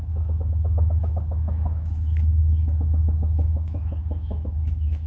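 Ameraucana hens clucking softly in quick runs of short notes, about five a second, in two bouts, over a steady low rumble.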